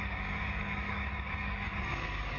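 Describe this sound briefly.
A 1994 Camaro's rebuilt 3.4 L V6 running as the car drives, its note stepping up and down in pitch several times as the speed changes, over a steady rush of road and wind noise.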